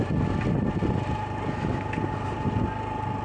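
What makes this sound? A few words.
vehicle engine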